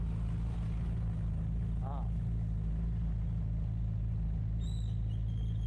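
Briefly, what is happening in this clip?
Motorcycle engine idling steadily, with people's voices talking faintly over it.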